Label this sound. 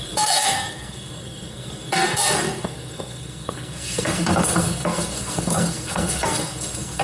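stirring pan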